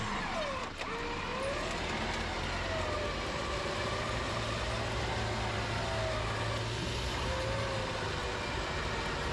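Four-wheel-drive engine running steadily, its pitch slowly rising and falling, with a sharp knock about half a second in.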